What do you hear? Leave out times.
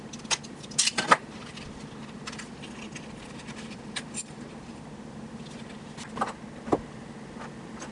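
Small brass padlock and its keys being handled: scattered clicks, key jangles and crinkles of a clear plastic bag over a steady low hum.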